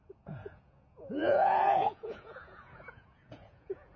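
A man gagging and retching at the stench of an opened tin of surströmming (fermented herring): small gasps and groans, then one loud, strained heave about one and a half seconds in.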